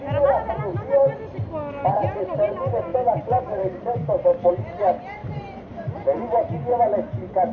Centro, Ciudad de México, D.F., Mexico - Lice Medication
Street vendor selling lice medication